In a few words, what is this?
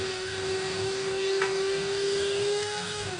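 electric motor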